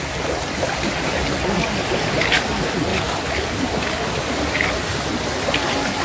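River water rushing steadily, with a few brief sharper sounds about two and a half, four and a half and five and a half seconds in.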